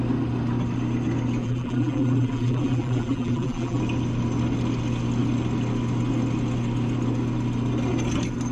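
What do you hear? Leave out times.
Drill press motor running steadily while a 5/16-inch bit drills through a soft aluminum tube.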